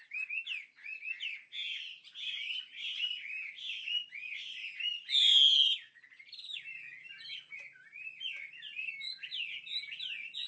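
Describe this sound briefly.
Female Chinese hwamei calling.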